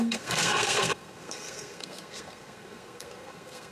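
A short burst of rustling and scraping as craft tools and papers are handled on a tabletop, ending about a second in. Then it goes quiet apart from a single faint click.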